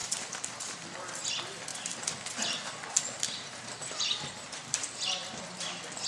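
A horse's hooves striking and scuffing through the soft dirt footing of an arena as it walks under a rider, a run of uneven, regular hoofbeats.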